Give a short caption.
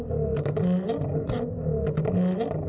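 Nissan GT-R's twin-turbo V6 running at low speed, its note rising and falling.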